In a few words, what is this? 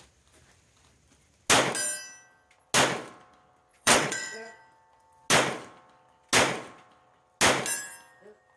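handgun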